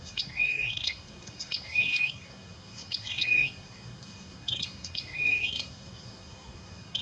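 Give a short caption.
Prinia (perenjak) calling actively.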